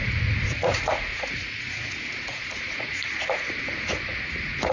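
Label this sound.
monkey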